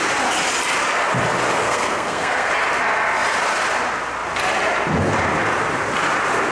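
Steady scraping hiss of ice skates on a hockey rink, with two dull thuds against the boards, about one and a half seconds in and again about five seconds in.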